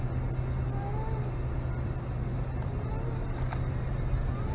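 Steady low rumble of engine and road noise inside the cab of a 2013 Ram 1500 pickup on the move, with several faint cat meows from the back seat.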